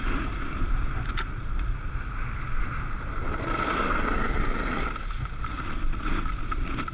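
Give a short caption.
Wind rushing over the microphone and skis sliding over packed, groomed snow during a downhill run.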